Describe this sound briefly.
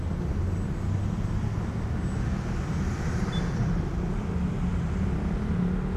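Steady low outdoor rumble with the faint hum of an electric Ugly Stick RC model plane flying overhead.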